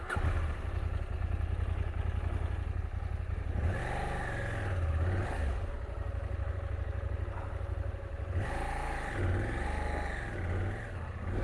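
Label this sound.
motorcycle engine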